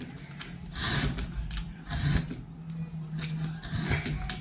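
A hook-bladed cutter scraping repeatedly along a copper-clad circuit board, scoring a groove so the board can be snapped in two. Faint scratchy strokes come about once a second over a low steady hum.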